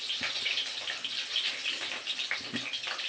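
Food sizzling steadily in hot oil in an iron kadhai, with a few sharp crackles and pops.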